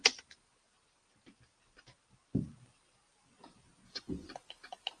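Computer mouse clicking at the start, then a single low thump about two and a half seconds in and a scatter of faint small clicks near the end.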